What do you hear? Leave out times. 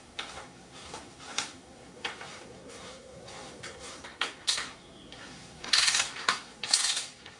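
Metal threads scraping and clicking as a cartridge bottom bracket is screwed by hand into a bicycle frame's bottom bracket shell.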